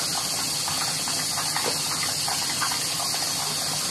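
Tap water running steadily into a sink, with small splashes, as black soap is rinsed off a face.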